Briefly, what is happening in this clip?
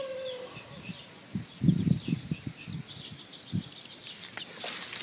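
Chickens dust bathing.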